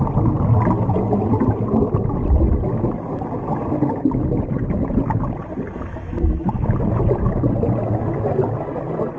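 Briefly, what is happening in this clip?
Muffled underwater noise with gurgling and bubbling from divers' exhaled scuba bubbles and water moving around the camera, steady and low throughout.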